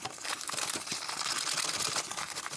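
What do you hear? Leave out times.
Scrap of paper rubbed over embossed metal foil to wipe black paint off the raised pattern: a fast, irregular scratchy rustle and crinkle that comes in spurts with short pauses.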